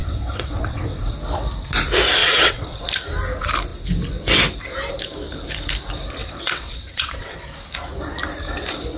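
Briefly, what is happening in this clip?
Close-up chewing and biting of corn, with scattered small crunchy clicks.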